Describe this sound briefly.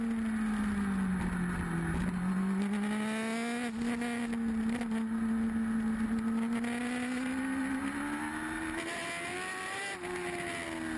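Kawasaki ZX-10 superbike's inline-four engine, heard from a camera mounted on the bike at racing speed.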